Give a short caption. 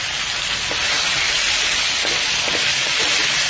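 Diced swordfish sizzling in hot oil in a frying pan, stirred with a wooden spatula that knocks now and then against the pan.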